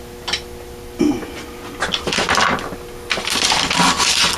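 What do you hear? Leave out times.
Metal hand tools, screwdrivers and nut drivers, clicking and clattering as they are picked up, sorted and set down on a workbench, in several short bursts.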